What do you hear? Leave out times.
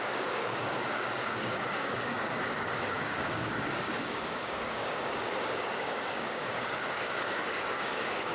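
Long freight train of empty two-level car-transport wagons rolling past at speed: a steady loud rumble of wheels with clickety-clack over the rail joints and a thin squealing ring from the wheels at times. The sound rises quickly as the train arrives.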